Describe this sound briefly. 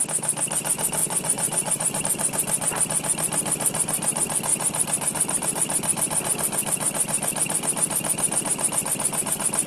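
Small single-acting model mill steam engine running slowly on compressed air, with a quick, even chuffing beat as it drives a belt-driven model oil pump jack. A steady high hiss runs underneath.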